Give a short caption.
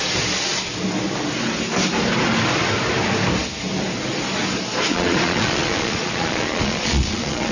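Carpet-cleaning extraction wand running over carpet: a steady rushing hiss of suction and water spray.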